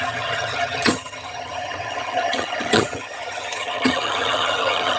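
Three sharp handling clicks, a second or two apart, as multimeter test probes and the camera are handled over the live power supply board, with a steady low hum and faint hiss underneath.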